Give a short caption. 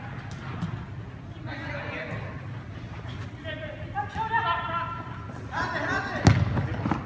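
Players shouting and calling out on an indoor soccer pitch, with two sharp thuds of a kicked ball.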